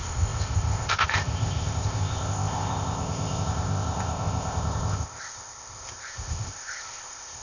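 Steady low outdoor rumble with a single short, harsh bird call about half a second in. A little past halfway the rumble cuts off, leaving quiet ambience with a few faint high chirps.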